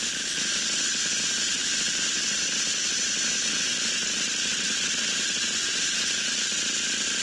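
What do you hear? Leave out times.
Paramotor trike's engine and caged propeller running steadily in cruising flight, an even drone with no change in pitch.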